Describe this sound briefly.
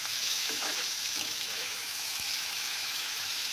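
Oil sizzling steadily under potato and pointed gourd pieces frying with freshly added cumin-ginger paste, as a spatula stirs and scrapes through them in the pan.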